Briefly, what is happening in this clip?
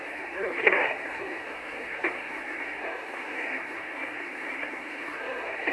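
A weak single-sideband voice on the 40 m band, barely readable under steady band hiss, comes through an Icom IC-706-series transceiver's speaker in a narrow, telephone-like band.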